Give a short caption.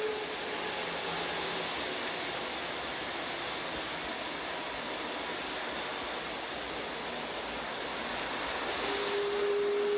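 Boeing 777-200ER's Rolls-Royce Trent engines running at taxi power.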